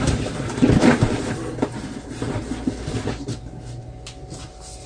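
Objects being rummaged and handled: a knock right at the start and another about a second in, a few lighter knocks, then quieter rustling.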